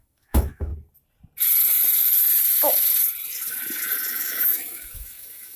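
A couple of knocks, then a sink tap turned on about one and a half seconds in: water gushing loudly into the basin, then settling to a quieter steady stream.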